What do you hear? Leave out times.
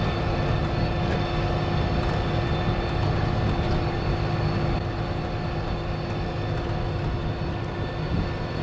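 A John Deere tractor running steadily under load while pulling a PTO-driven manure spreader, with a constant machine whine over the engine rumble.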